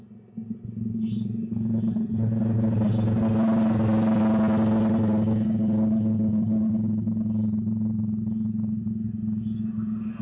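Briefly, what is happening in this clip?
Motorbikes passing along a street, each engine swelling as it nears and fading as it goes.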